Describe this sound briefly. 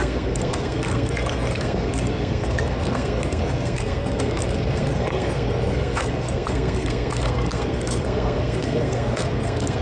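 Maine Coon kitten eating canned wet cat food from a paper bowl: continuous wet chewing and lapping, heard as many small irregular clicks and smacks, over a steady low hum.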